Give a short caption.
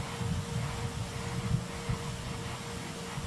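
Steady hiss with a faint steady hum tone and a low rumble underneath.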